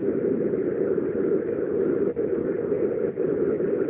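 Steady rushing background noise, with two faint clicks about two and three seconds in.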